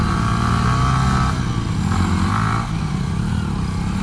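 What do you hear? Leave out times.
Two small single-cylinder motorcycles, a Yamaha R15 V3 and a Hero Splendor Plus, held at high revs under load as they pull against each other on a tow rope, the engine notes rising and falling with the throttle. The R15's rear tyre spins in the dirt as it fights for grip.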